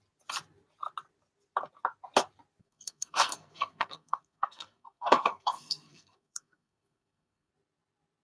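Handling noises on a desk: irregular clicks, taps and rustles of objects being moved by hand. They stop about six and a half seconds in.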